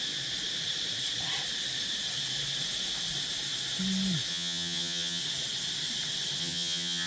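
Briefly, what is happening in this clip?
Steady, high-pitched drone of forest insects.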